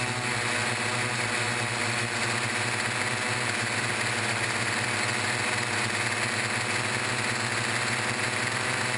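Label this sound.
multirotor drone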